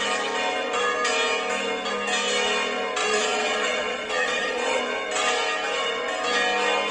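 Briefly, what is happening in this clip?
Plenum of five swinging church bells tuned to A-flat, B-flat, C, D-flat and E-flat, ringing together in a dense, continuous peal of overlapping strikes: the full peal for the festive noon Angelus.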